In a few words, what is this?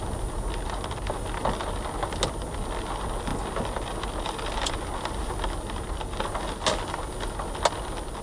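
car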